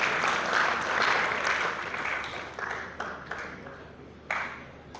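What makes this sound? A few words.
applause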